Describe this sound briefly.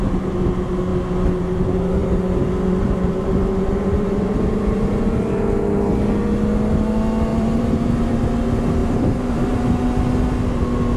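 Kawasaki ZX-6R inline-four engine running at steady cruising revs.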